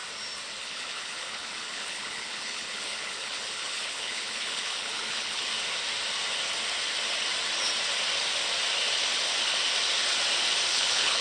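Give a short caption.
HO scale model freight train rolling along the track.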